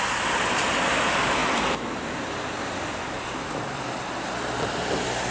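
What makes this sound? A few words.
jet airliner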